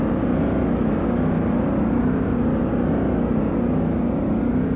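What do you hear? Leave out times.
Several car engines running together in a continuous rumble, their overlapping engine notes rising and falling, gradually getting a little quieter.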